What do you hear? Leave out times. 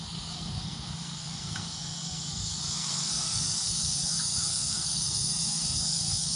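Outdoor ambience.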